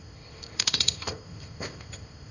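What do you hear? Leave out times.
Torque wrench ratcheting on Twin Cam cylinder head bolts.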